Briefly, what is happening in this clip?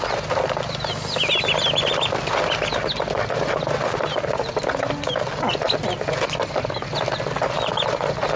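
A crowd of ducklings peeping constantly in short, high calls, over a busy patter of bills pecking feed from a tray.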